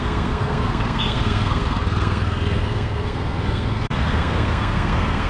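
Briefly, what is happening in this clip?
Street traffic: a steady mix of passing motor vehicles, including three-wheeled auto-rickshaws, with a low engine rumble.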